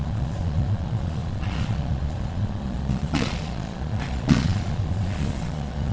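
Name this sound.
bench handling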